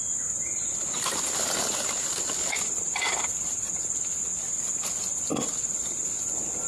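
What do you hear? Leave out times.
Insects droning steadily at a high pitch, with scattered short rustles and knocks from a bamboo fishing pole and line being handled among the streamside plants.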